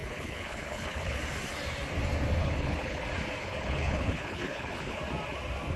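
Heavy diesel machinery running, a deep continuous engine rumble that grows louder about one and a half seconds in.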